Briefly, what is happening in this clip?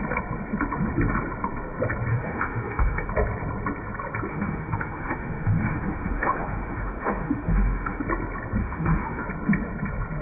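Hot-spring water splashing from a bamboo spout into a stone foot-bath basin, with feet stirring the water, slowed down so it sounds faint, low and muffled.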